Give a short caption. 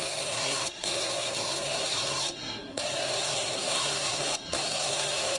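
SHUNER portable pneumatic dot peen marking machine, its pin hammering rapidly into a metal plate as it marks a line of characters.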